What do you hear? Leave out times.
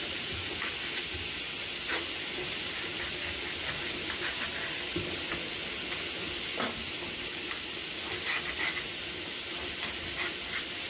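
Steady sizzle of food frying in a pan, with scattered sharp taps of a kitchen knife against a plastic cutting board as an onion is cut.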